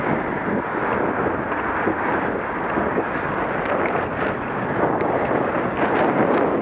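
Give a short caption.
Wind buffeting the microphone of a moving onboard camera, a rough steady rush with street traffic underneath.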